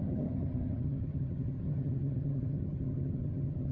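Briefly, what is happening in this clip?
Honda CB650R's inline-four engine through a loud exhaust.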